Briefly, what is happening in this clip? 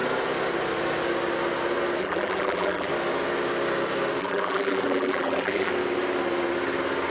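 2006 Suzuki GSX-R1000 inline-four with an aftermarket exhaust: a few clicks.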